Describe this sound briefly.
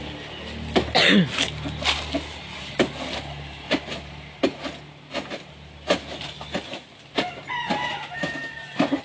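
Chickens calling.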